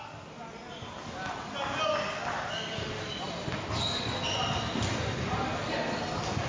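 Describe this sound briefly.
A basketball bouncing on a gym's hard court, with players' and spectators' voices in the background, all echoing in a large hall.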